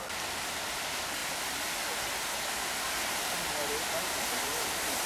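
Fountain jets splashing into their basins: a steady, even rush of falling water that turns brighter and a little louder less than half a second in.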